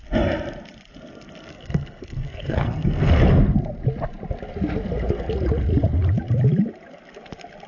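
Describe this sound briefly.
Water sloshing and gurgling around a snorkeller's GoPro, with uneven low rumbles and splashes.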